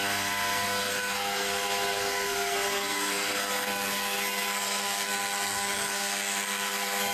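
Steady electrical hum and buzz from an energized ballast and high-voltage transformer running off the mains: a steady buzz with many overtones over a hiss that grows a little louder about five seconds in.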